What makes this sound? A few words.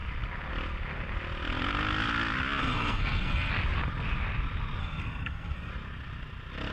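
dirt bike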